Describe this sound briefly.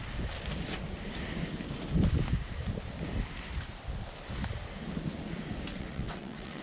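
Wind buffeting the microphone with a steady low rumble, over footsteps crunching through dry leaves and patchy snow as someone walks up a wooded slope.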